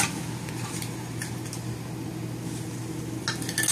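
Light metal clinks of canning lids being taken from a steel bowl and set on glass canning jars: one just after the start, two close together near the end, over a steady low hum.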